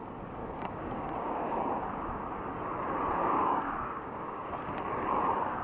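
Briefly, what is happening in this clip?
Road traffic noise heard from a moving bicycle.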